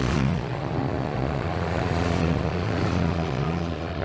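Several motorcycles riding past slowly, their engines running steadily.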